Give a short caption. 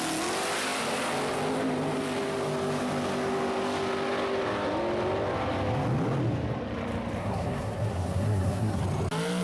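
Drag-racing muscle car engines at full throttle.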